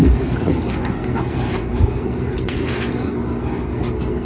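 Pages of a paperback picture book being turned and handled: a soft thump about a quarter second in, then a few faint paper rustles and ticks over a low, steady room hum.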